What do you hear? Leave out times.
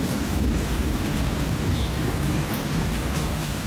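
Steady heavy rain falling on the street and rooftops, with close drops ticking.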